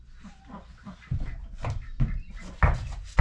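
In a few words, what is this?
frozen packages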